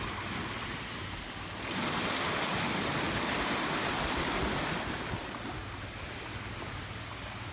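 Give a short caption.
Atlantic surf breaking on a rocky shore.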